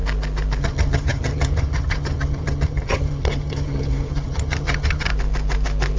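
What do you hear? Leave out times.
Felting needle stabbing again and again into a small piece of wool, a fast, even run of faint soft pricks, with three sharper clicks along the way. A faint steady hum lies underneath.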